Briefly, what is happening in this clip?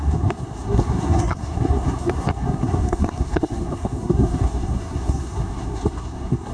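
A vehicle's engine idling with a steady low rumble.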